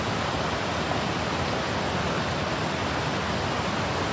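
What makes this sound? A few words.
waterfall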